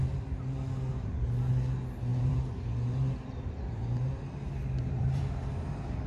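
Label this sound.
engine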